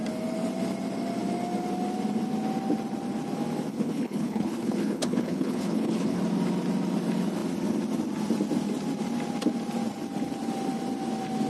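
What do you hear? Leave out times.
A car driving, heard from inside the cabin: steady engine and road noise.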